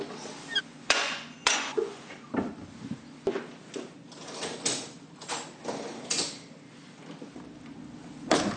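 Dishes, cutlery and cupboard doors being handled while a dishwasher is unloaded: a dozen or so sharp, uneven knocks and clinks, some with a short ring after them.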